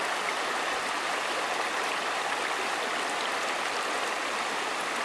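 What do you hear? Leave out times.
Shallow river water running over rocks.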